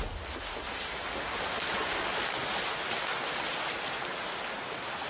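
A heavy, deep splash and rumble as a deer plunges into an icy mountain stream. It is followed by steady rushing, churning water broken by smaller splashes as the animal thrashes.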